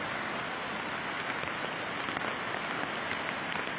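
Steady rushing noise of a flooded, fast-flowing river, with rain falling and scattered faint ticks of drops.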